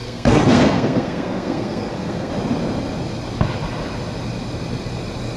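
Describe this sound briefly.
1.3G consumer fireworks: aerial shells bursting one after another, about ten sharp bangs at uneven intervals, each trailing off in a rumbling tail.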